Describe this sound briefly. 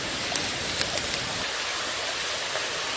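Open wood fire burning on logs: a steady rush of flames with scattered sharp crackles and pops.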